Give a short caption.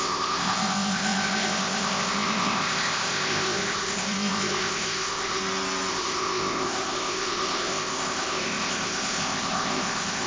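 Router spindle of a CNC contour saw running at steady speed while its vertical router bit cuts a curved profile through hardwood boards: a steady pitched hum with the noise of cutting over it.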